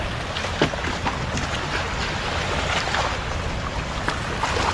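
Wind buffeting the microphone over small river waves lapping at the bank, with scattered little splashes.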